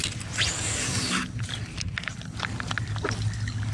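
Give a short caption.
Baitcasting rod and reel being handled and cast.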